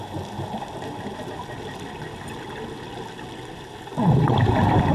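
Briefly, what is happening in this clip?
A scuba diver breathing through a regulator underwater.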